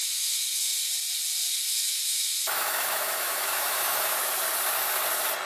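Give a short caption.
Milling machine spindle running with a small end mill cutting a spiral groove into a metal disc, the scroll of a lathe chuck: a steady high whine over a hiss.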